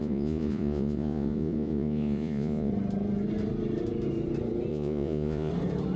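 Motorcycle engine running at a steady cruising speed while riding, a loud, even drone whose pitch shifts slightly about four to five seconds in.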